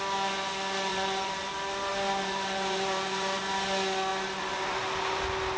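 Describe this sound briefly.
Forage harvester running steadily while picking up a grass windrow.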